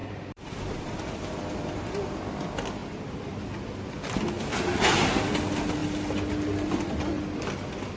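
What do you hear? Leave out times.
Dession DS-420AZ vertical form-fill-seal packing machine with linear scale weighers running: a steady machine hum broken by short rushes of noise as it works through its bagging cycle.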